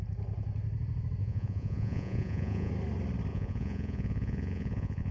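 Honda Transalp 600's V-twin engine pulling hard under load up a steep, loose rocky climb, its revs rising and falling several times as the throttle is worked.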